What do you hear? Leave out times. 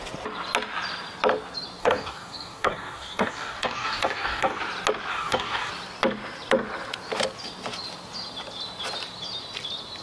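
Hammer striking at a log beam joint on an oak foundation post.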